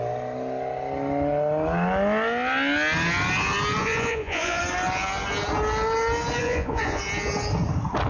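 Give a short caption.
Kawasaki ZX-25R's inline-four engine accelerating hard through the gears, its pitch climbing high in each gear and dropping at each shift. A loud, rushing stretch follows.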